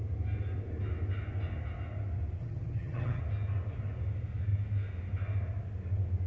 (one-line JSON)
{"title": "Fishermans Bothy Isle of Mull, UK - Wire Fence", "date": "2019-11-14 15:44:00", "description": "A wire fence surrounding a small field next to where I was staying. As the wind blew, small stalks of grass and bracken 'played' the wires of the fence and the mics picked up the\nsound of the wind as an overlay to the whole performance. JRF contact mics into a Sony M10", "latitude": "56.38", "longitude": "-6.06", "altitude": "2", "timezone": "Europe/London"}